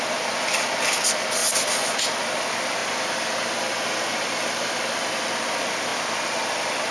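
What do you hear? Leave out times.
Steady, even background hiss.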